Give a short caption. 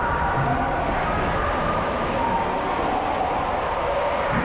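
Rider sliding down an enclosed plastic tube water slide: a loud, steady rush of water and body on the slide surface, echoing inside the tube.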